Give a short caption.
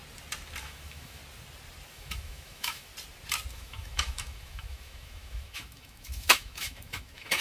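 Chickens clucking amid irregular sharp knocks and cracks.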